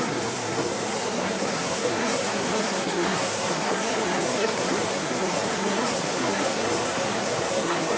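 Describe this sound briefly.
Airflow rushing over the microphone of a camera carried on a model aircraft in flight. A loud, steady rush with faint steady tones underneath.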